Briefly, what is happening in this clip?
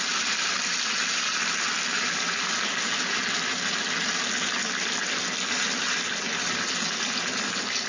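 Hot oil sizzling steadily in a small tempering pan, with mustard seeds, curry leaves and chillies frying in it: a tadka for coconut chutney.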